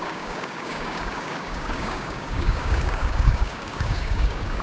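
Fast river current rushing over rocks and slabs, a steady hiss of moving water. A low rumble joins it about two seconds in.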